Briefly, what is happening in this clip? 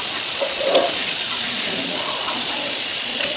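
Long metal tongs poking and clinking in a basin of charcoal, with a few scattered clicks.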